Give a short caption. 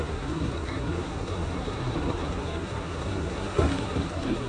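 Excavator and dump truck diesel engines running steadily.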